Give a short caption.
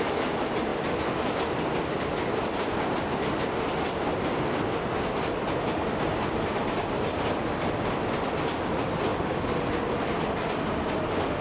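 A New York subway train running on elevated steel track: a loud, steady rumble of wheels on rail with clickety-clack and a faint whine that slowly falls in pitch.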